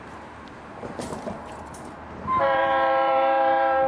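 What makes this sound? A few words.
train horn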